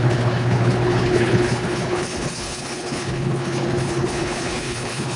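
Garage door opener running as the sectional door rolls up: a steady motor hum under a constant noisy rattle from the door.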